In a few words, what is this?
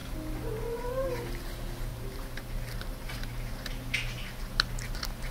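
cat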